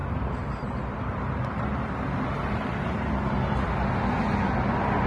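Steady outdoor background noise: a low rumble and hiss with no calls or other distinct sounds.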